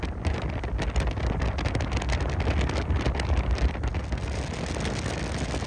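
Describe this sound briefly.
Wind buffeting the microphone.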